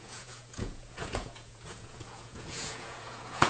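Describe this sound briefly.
Scattered light clicks, taps and rustles of trading cards and plastic card holders being handled on a table, over a steady low hum.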